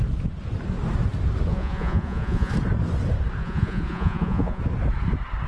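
Wind buffeting the microphone: a loud, unsteady low rumble.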